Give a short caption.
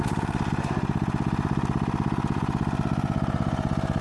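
Walk-behind tractor's small engine running steadily.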